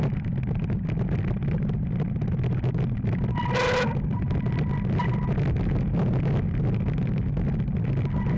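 Heavy wind buffeting on an action camera's microphone and fat tyres rolling over packed snow during a fast fatbike descent, a loud steady rumble. About three and a half seconds in, a short pitched tone sounds for about half a second, with fainter thin tones later.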